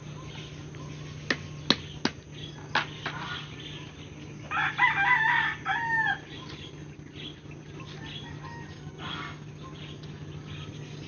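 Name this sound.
rooster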